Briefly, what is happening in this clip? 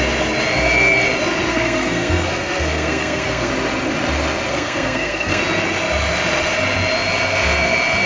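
Electric hand mixer running steadily on low speed, its beaters whirring through thin chocolate cake batter, with a whine that wavers slightly in pitch.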